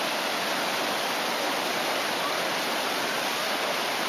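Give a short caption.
Steady rushing of fast whitewater at the Eisbach standing river wave.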